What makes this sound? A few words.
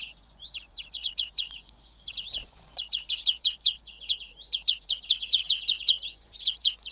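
songbird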